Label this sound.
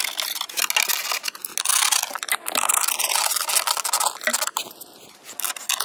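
plastic parts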